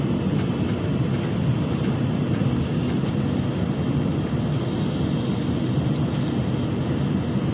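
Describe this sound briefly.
Steady rumble and rush of a Nozomi Shinkansen bullet train running at high speed, heard from inside the passenger cabin.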